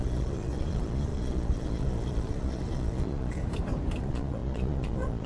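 Steady low outdoor rumble and hiss by empty railroad tracks, with a few faint clicks and short chirps from about three and a half to five seconds in.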